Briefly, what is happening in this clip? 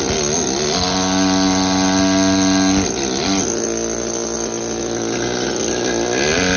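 Pneumatic carving hammer running against a steel chisel cutting into marble, a steady mechanical chatter whose pitch rises and falls repeatedly.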